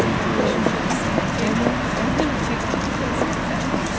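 Scattered chatter from a group of people outdoors over a steady background of street noise.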